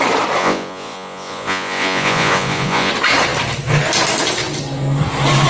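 Electric drive motors and gearing of a radio-controlled Liebherr 574 wheel loader model whirring as it drives back and forth, with scattered clicks and a sharp click about halfway through.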